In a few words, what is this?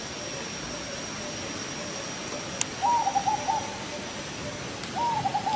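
animal call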